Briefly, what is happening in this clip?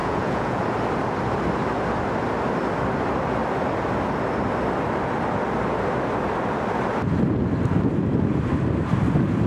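Steady road and wind noise inside a vehicle moving at highway speed, echoing off the walls of a road tunnel.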